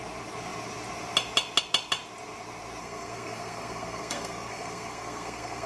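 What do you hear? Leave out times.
A plastic slotted skimmer knocking against the rim of a stainless steel Instant Pot inner pot, in three bursts of about half a dozen quick taps, with a few single light knocks between, while chicken cubes are scooped from the broth.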